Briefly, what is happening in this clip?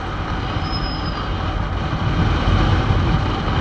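Honda NC750 motorcycle riding through city traffic, its parallel-twin engine mixed with road and wind noise.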